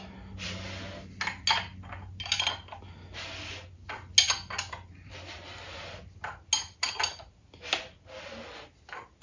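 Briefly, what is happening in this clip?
Ford 427 FE V8 being turned over by hand on an engine stand: irregular metallic clicks and clinks from the tools and valvetrain as the valves open against clay strips on the pistons in a piston-to-valve clearance check.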